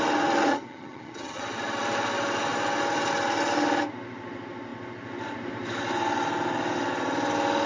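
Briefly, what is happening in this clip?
Gouge cutting a spinning fir spindle on a wood lathe: a rough scraping hiss of wood being peeled off in several long passes, with short breaks between them, over a steady low hum.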